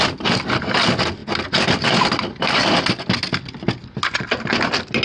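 Screwdriver prying a plastic pod off a Hayward pool cleaner: a busy, irregular string of plastic clicks, knocks and scrapes.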